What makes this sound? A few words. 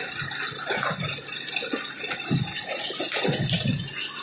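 truck engine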